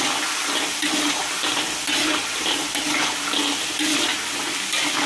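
Diced potatoes deep-frying in hot oil in a wok, a steady sizzle, with a utensil knocking and scraping against the wok about once a second as they are stirred.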